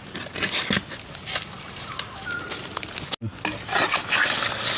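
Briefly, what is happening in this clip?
Metal serving spoon scraping and clinking against a kadai as crab curry is lifted out, in scattered short bouts of scraping with single clicks between them.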